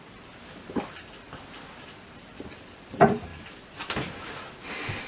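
A glass tumbler set down on a wooden desk with one sharp knock about three and a half seconds in, among a few softer clicks and taps.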